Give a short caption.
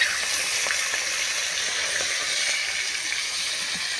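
Snakehead fish pieces frying in hot oil in a wok: a steady sizzle with small crackling pops.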